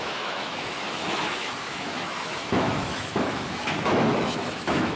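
Hand-held cordà firework canes (canyes) burning with a loud, continuous rushing hiss as they spray sparks, with several sharp bangs from about halfway in as fireworks explode.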